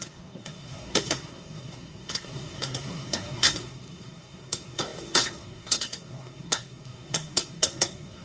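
A spoon stirring adobo in a stainless steel pot, scraping and knocking irregularly against the pot's sides and bottom, over the steady sizzle of the meat simmering in its sauce.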